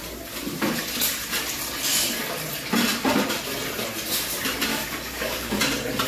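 Dishes being washed by hand at a kitchen sink: running tap water with irregular clinks and clatters of dishes, the loudest about three seconds in.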